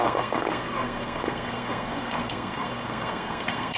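A dog's low, rattling grumble lasting about a second at the start, followed by a few faint clicks.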